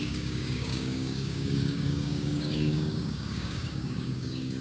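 A few short bird chirps over a steady low mechanical hum, like a distant motor running.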